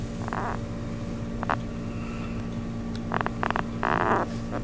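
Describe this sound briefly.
Steady hum of reef aquarium pumps and equipment.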